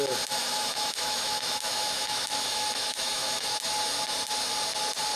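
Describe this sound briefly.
Pulsed TIG welding arc on stainless steel tube, a steady hiss with a constant whine.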